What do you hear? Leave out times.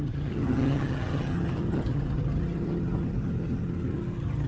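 Car engine running while driving along a rough dirt track.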